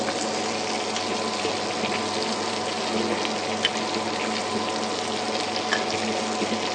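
A butter-and-cream caper sauce sizzling steadily in a pan over the heat, with a few light clicks of a utensil.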